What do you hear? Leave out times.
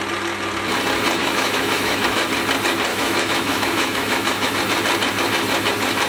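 Metal lathe running steadily while turning an acetal plastic rod into bushings, with a constant motor and gear hum under the noise of the cut.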